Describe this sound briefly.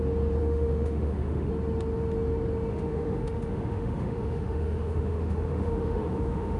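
Airliner cabin in flight: the steady drone of engines and rushing air.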